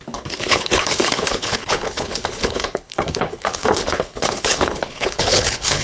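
Clear thin plastic packaging window crinkling and crackling as it is worked out of a cardboard toy box, with dense, irregular sharp crackles throughout.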